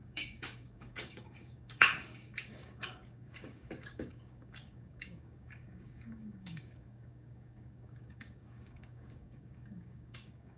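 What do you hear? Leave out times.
Close-up eating sounds: chewing, lip smacking and biting into pork trotters and rice eaten by hand, with short clicks of fingers and food on steel plates.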